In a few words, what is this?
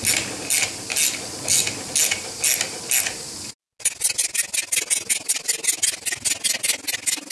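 ratchet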